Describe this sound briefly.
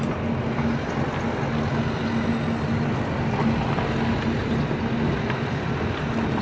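Car engine running with road noise, heard from inside the cabin while driving: a steady low hum under an even rush of tyre and wind noise.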